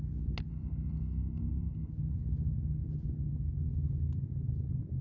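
A steady low rumble, with two sharp snaps in the first second and a few faint clicks later.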